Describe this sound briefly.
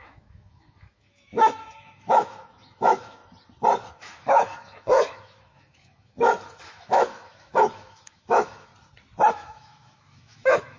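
German Shepherd barking repeatedly.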